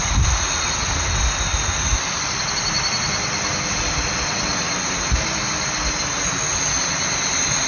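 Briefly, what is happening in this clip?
Steady, high-pitched chorus of summer insects over the rice paddies.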